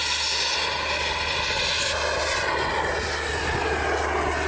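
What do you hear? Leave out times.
Thermal lance burning into a solid steel shaft.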